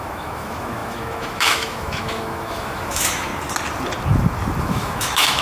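Baseball bat striking pitched balls during batting practice: sharp cracks of contact, the two loudest about one and a half seconds in and near the end, with fainter ticks between, over steady open-air background noise.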